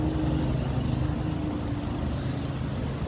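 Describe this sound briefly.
Wind buffeting the microphone of a handlebar-mounted phone on a moving bicycle, a steady low rumble, with the engines of nearby cars and motorcycles running under it.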